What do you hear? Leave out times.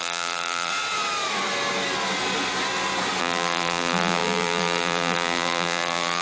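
Oregon CS1500 electric chainsaw ripping a full-depth cut through a cedar log on an overhead mill.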